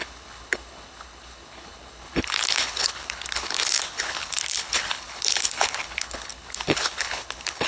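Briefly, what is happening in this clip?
Blue slime being squeezed and kneaded by hand, giving crisp crackling and popping clicks.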